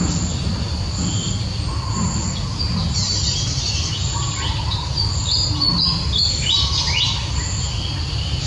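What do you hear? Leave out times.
Forest ambience.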